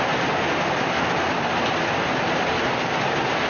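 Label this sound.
rain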